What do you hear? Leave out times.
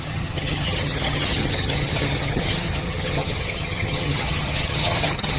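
Plastic courier mailer bag crinkling as it is handled, over a steady low rumbling noise.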